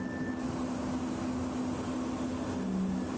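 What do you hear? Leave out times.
MUNI light rail vehicle heard from the driver's cab as it runs along street track, with a steady electric hum throughout.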